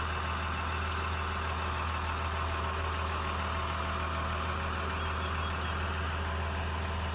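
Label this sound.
tractor engine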